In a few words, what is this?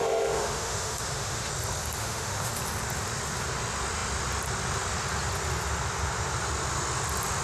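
train horn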